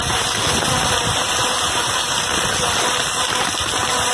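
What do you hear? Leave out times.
Continuous crunching and crackling of footsteps on packed snow, with rustling on the microphone.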